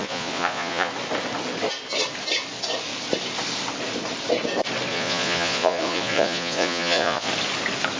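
Food sizzling in a hot wok while a ladle stirs and tosses it, knocking and scraping against the metal in quick irregular strokes.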